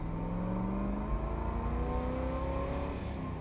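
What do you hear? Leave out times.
Bizzarrini 5300 Strada's 327 Corvette V8 (365 hp) accelerating under load.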